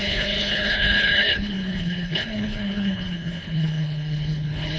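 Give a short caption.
Spec Racer Ford's four-cylinder engine heard from the cockpit at racing speed.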